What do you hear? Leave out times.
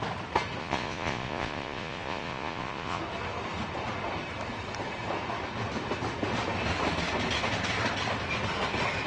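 Indian Railways passenger coaches rolling past, the wheels clacking over rail joints over a continuous rumble.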